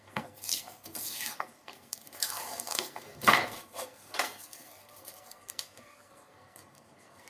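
Sandpaper rubbed by hand over the wooden face of a cricket bat in several short scratchy strokes, stopping about four and a half seconds in.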